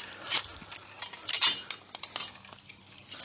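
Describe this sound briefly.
Metal clinks and rattles at irregular intervals as a ratchet strap's steel hook and ratchet are handled and hooked onto a tractor's three-point hitch.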